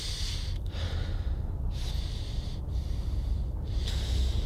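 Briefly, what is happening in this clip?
A man breathing close to the microphone.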